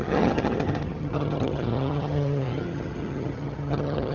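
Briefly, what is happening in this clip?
Diesel car engine free-revved over and over.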